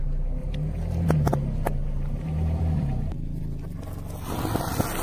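A car's engine running slowly, with the pitch rising and falling as it creeps forward, and its tyre rolling over asphalt, with a few sharp snaps. Near the end comes a loud crunching, rustling noise as the tyre rolls onto a plastic bag of puffed rice candy.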